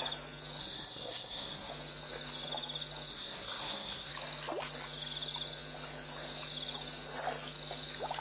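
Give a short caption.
A night chorus of crickets and other insects, a dense, rapidly pulsing trill that never stops, over a steady low hum. Faint scattered splashes and shuffles come from elephants drinking at the water's edge.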